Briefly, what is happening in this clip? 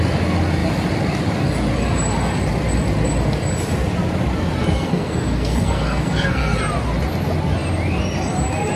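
A fire truck's diesel engine running steadily as the truck rolls slowly past close by, with voices in the background.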